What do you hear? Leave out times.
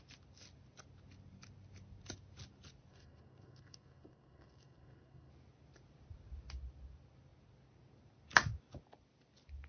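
Glitter slime being squeezed out of a plastic piping bag by hand.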